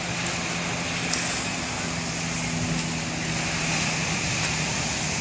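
A motor vehicle engine running steadily, a low even hum over a constant rushing noise.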